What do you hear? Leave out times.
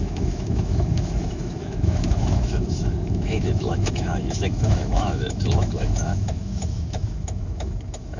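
Inside a moving car: a steady drone of engine and tyres.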